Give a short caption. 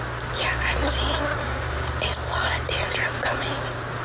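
Soft whispering in a few short phrases, with a couple of light clicks, over a steady low hum.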